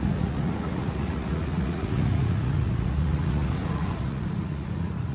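Steady low rumble of road traffic, swelling as a vehicle passes about two seconds in, then easing off near the end.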